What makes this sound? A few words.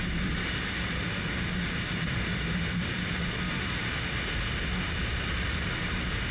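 surf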